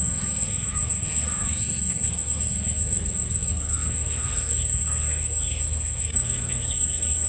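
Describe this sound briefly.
Insects trilling in a continuous high-pitched chorus, over a low rumble.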